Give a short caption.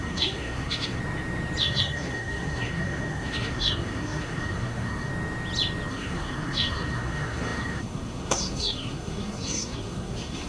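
Small birds chirping repeatedly in short, high calls.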